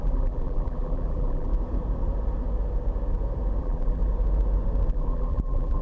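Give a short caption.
Steady low rumble of road and engine noise inside a car's cabin while it drives at highway speed.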